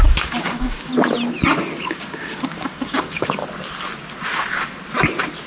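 Chickens clucking in short, scattered calls, with a couple of low thumps in the first second.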